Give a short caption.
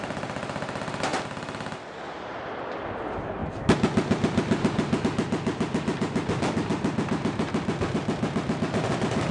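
Several machine guns firing at once: long overlapping bursts of rapid automatic fire, with louder single reports standing out.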